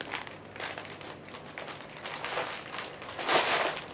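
Clear plastic bag crinkling in irregular bursts as a bundle of satin hair bows inside it is handled, loudest a little after three and a half seconds in.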